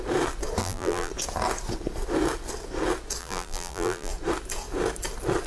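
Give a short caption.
Close-miked biting and chewing of a frozen ice bar: a dense run of sharp crunches, with scraping as the bar is pressed into a tub of frozen crumbs.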